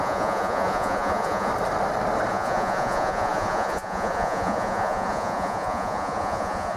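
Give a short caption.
A British Rail Class 45 'Peak' diesel locomotive, D123, running past with its engine sound.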